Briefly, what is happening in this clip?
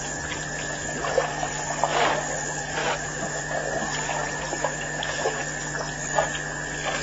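African elephants drinking at a waterhole: scattered splashes, dribbles and pours of water as they draw it up with their trunks, over a steady, high-pitched night chorus of frogs and insects.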